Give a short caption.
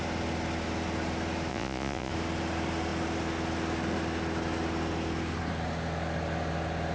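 Steady drone of a light touring aircraft's engine and propeller in cruise, heard inside the cabin.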